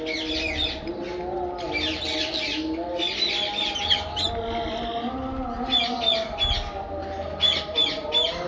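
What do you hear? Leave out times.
A flock of lovebirds chirping and squawking, with short high-pitched calls in quick runs.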